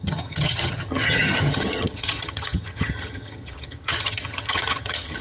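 Thin plastic bag crinkling as it is handled, then small scissors snipping into the plastic about four seconds in, with a few sharp clicks.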